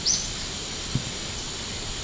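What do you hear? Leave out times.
Outdoor ambience of insects droning steadily at a high pitch.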